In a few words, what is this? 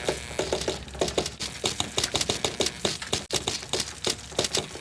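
spark gap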